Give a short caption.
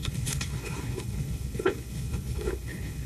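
Small scissors snipping stacked deer hair to trim and round the body of a fly: faint, irregular sharp snips scattered through, over a low steady hum.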